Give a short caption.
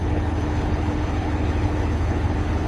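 ET122-1000 Setsugekka diesel railcar idling while standing: a steady low engine rumble with a constant hum.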